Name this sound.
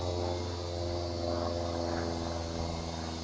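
quadcopter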